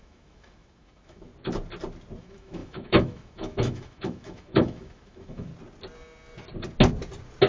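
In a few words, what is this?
knocking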